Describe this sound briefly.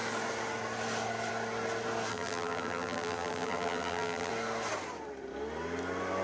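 Leaf blower revving up to full speed and running steadily with a rush of air.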